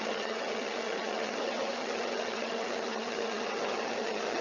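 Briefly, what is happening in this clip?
Electric stand mixer running steadily at one constant speed, beating heavy cream and condensed milk in a stainless steel bowl until it turns thick and fluffy.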